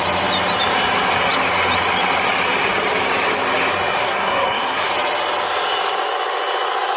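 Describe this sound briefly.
A steady, engine-like vehicle sound running throughout.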